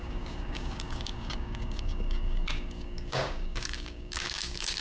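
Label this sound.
card pack wrapper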